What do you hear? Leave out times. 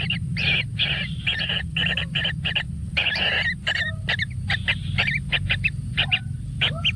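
Kingfisher nestling calling in the nest burrow.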